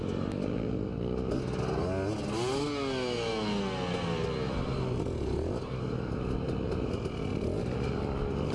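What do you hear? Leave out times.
Husqvarna dirt bike engine running hard through deep mud, its revs rising and falling with the throttle.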